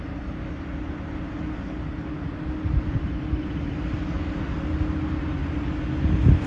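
A vehicle running steadily: a low rumble with a steady hum, two thumps around the middle and near the end, and a brief falling high tone near the end.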